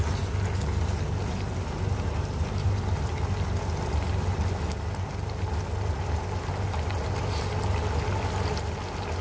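Ground beef simmering in its juices in a nonstick frying pan, bubbling and sizzling steadily with fine crackles, over a steady low hum.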